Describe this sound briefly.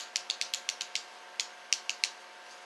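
Quick, light clicking of small hard objects handled in the hands.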